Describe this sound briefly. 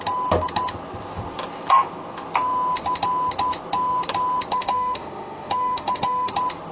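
Morse code sent on CW: a steady tone near 1 kHz keyed on and off in dots and dashes, with a sharp click at each keying.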